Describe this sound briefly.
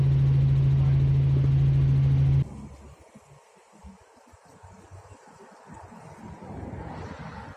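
Helicopter cabin noise heard from inside: a loud, steady drone with a strong, constant low hum.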